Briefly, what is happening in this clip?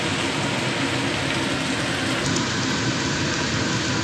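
Flat rice noodles, pork and bean sprouts sizzling steadily in a wok as they are stir-fried with a silicone spatula.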